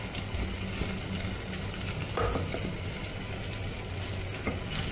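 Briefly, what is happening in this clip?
Keema (minced meat) sizzling steadily in a terracotta pot as a wooden spatula stirs it.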